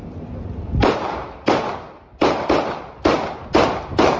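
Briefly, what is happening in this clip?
Celebratory gunfire at a distance: a few faint pops.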